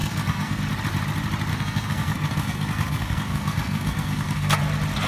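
Newly built zero-time Lycoming O-320, a four-cylinder air-cooled aircraft engine, idling steadily and smoothly on its first run, turning the propeller of a 1956 Piper Tri-Pacer. A single sharp click about four and a half seconds in.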